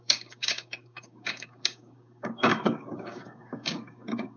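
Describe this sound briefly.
Bench vise being closed to press a new steel cross pin into a heated RC drive shaft: irregular light metallic clicks and taps as the parts are seated between the jaws and the vise's sliding-bar handle is turned. A low steady hum runs underneath.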